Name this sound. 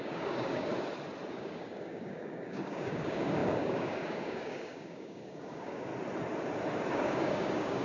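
ocean waves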